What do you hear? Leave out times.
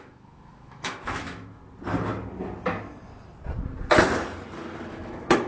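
Hinged metal lid and latch of a Hobart 4346 meat mixer-grinder being handled and shut: a string of metal knocks and clanks.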